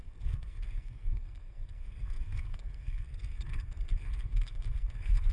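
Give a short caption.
Mountain bike riding fast down rough dirt singletrack, heard through wind rumble on the camera's microphone, with the rattle and knocks of the bike over the ground.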